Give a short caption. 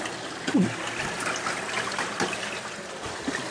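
A low trickle of running water with small clicks and knocks of kitchen work.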